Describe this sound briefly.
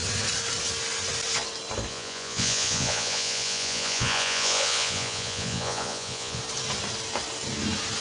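Canister vacuum cleaner running on carpet, a steady whine over rushing air. The nozzle and wand knock and rattle now and then.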